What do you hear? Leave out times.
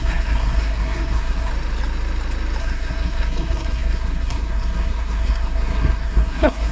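Car engine idling steadily, heard from inside the cabin, left running with auto stop-start switched off.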